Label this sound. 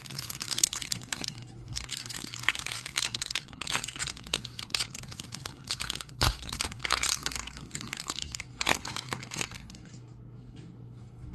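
packaging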